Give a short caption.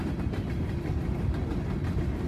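Empty open-top coal hopper cars rolling past on steel wheels: a steady, loud rumble of wheels on rail, with clicking as the wheels cross rail joints.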